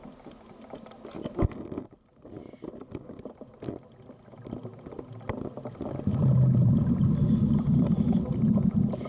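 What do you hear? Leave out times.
Scuba diver breathing through a regulator underwater: about four breaths, each a hiss of inhalation and a low rumble of exhaled bubbles. A few sharp clicks fall in between.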